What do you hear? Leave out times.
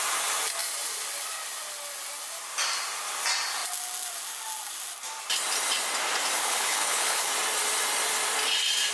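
Steady workshop background noise: a broad hiss, like a fan or extraction running.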